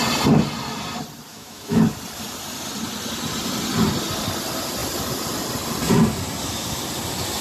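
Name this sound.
steam locomotive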